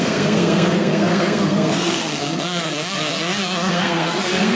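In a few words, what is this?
motocross bike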